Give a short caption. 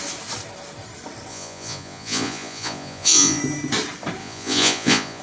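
Hands rubbing over a steel plate and handling a paper template on it: soft rubbing and shuffling.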